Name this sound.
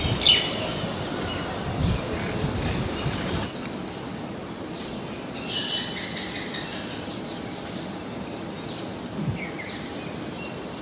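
insects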